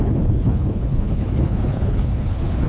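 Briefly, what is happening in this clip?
Wind buffeting the microphone over the steady wash of surf breaking on a sandy beach.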